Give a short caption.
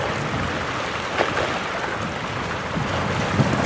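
Steady wash of small waves lapping over shallow water and the edge of a tidal flat, with wind on the microphone.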